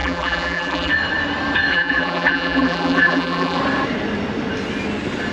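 Amtrak passenger train pulling into the station: a steady loud rumble with held high squealing tones over it, which die away about three and a half seconds in.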